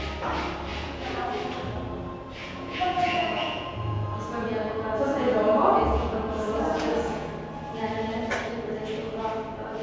Atmospheric Cultural Centre
Wandering in the corridors of the centre the sounds of dancing and children facepainting come from behind doors and round corners. The piano is in a darkened wood panelled concert hall empty except for us.
16 June 2008